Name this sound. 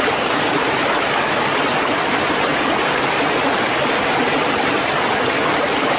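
running water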